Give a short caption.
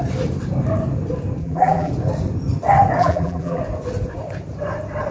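Jack Russell terrier crying out in a string of short yelps and whines during a mating tie.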